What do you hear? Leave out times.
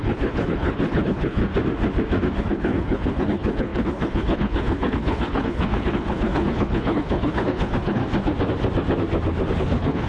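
LNER N7 0-6-2 tank steam locomotive hauling a freight train.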